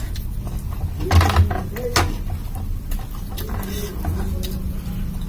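Close-miked eating sounds: wet mouth clicks and smacks as dal and rice are eaten by hand, with fingers scooping food on the plate. There is a louder cluster about a second in, and a low steady hum underneath.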